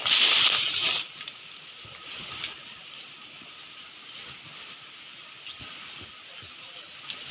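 Rustling of leaves and brush as someone pushes through dense undergrowth, stopping about a second in. After that, a high-pitched insect trill sounds in short bursts of about half a second, every one to two seconds.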